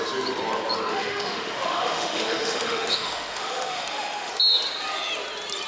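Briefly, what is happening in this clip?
Basketball arena ambience: a steady crowd murmur with a basketball bouncing on the hardwood court.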